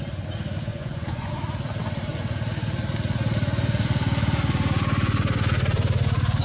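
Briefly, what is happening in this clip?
A motor vehicle's engine passing by.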